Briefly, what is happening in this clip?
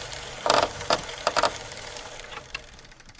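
Recorded bicycle sound: mechanical ticking and rattling.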